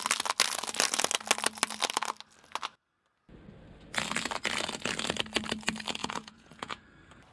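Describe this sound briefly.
Walnuts in their shells cracking and crunching under a rolling car tire.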